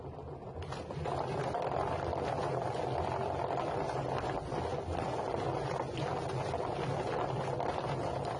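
A drum-type poultry plucker with rubber fingers is running with a duck tumbling inside. The bird is beaten against the spinning fingers in a loud, even rushing clatter that swells about half a second in and cuts off near the end.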